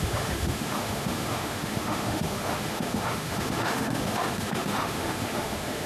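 Hoofbeats of a show-jumping horse on a sand arena, loudest about three and a half to four and a half seconds in as the horse comes close.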